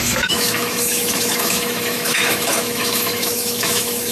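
Kitchen faucet water running into a stainless steel sink as utensils are rinsed, with a few light clinks of utensils against the sink.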